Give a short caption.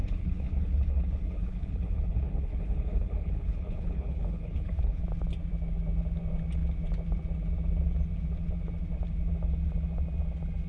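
Inside an Airbus A320's cabin during the landing rollout: a steady low rumble of the wheels on the runway and the engines, with a faint high whine that drifts slightly lower as the airliner slows. A few knocks and rattles come through.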